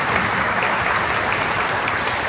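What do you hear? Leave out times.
Congregation applauding, many hands clapping in a steady patter.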